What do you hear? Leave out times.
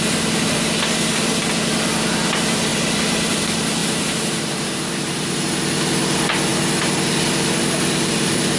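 Steam locomotive boiler under steam test: a steady hum and hiss.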